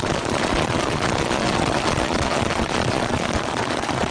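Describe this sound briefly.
Heavy rain falling on a clear umbrella overhead: a loud, steady, dense patter of countless drops striking the canopy close by.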